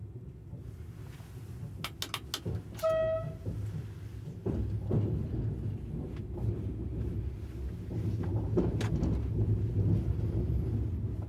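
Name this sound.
train cab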